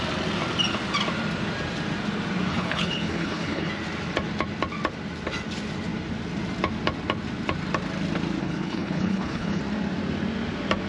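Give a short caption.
Busy street-market ambience.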